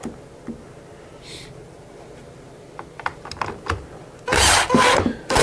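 Cordless drill/driver driving a screw into the vacuum's plastic housing in a short burst, then a second brief burst, after a few light clicks of screws and parts being handled. The screw is driven in hard, overtightened.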